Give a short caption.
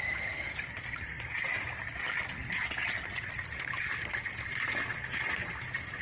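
Water splashing and sloshing as tilapia and koi thrash in the shallow water of a draining tarpaulin fish pond, with a few sharp splashes.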